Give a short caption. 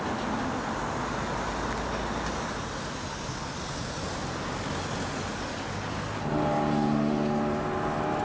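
Supercar engines, Ferrari V8s among them, pulling away through city traffic in a string of short clips. The engine notes rise under acceleration over a steady wash of traffic noise.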